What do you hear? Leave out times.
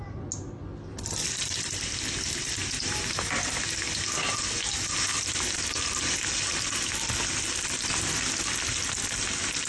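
Cooking oil in a wok heating quietly with a few faint ticks.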